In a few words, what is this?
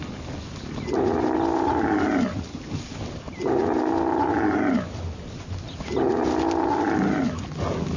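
cow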